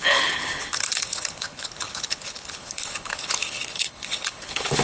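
Fingers handling a cardboard pen gift box: scraping and rustling with scattered small clicks as a ballpoint pen is worked out of its box insert.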